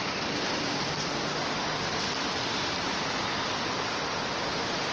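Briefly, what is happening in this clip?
Steady outdoor background noise, an even rushing hiss and rumble.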